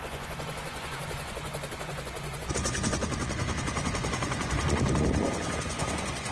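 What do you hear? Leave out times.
Bell 47 helicopter running with its rotor beating steadily as it lifts off into a low hover.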